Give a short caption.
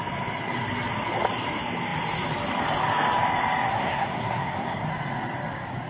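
Street traffic noise.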